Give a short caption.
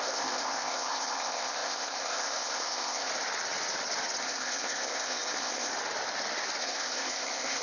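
Steady roar of aircraft engines running on a carrier flight deck.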